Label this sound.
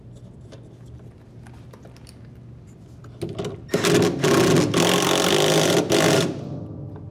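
cordless drill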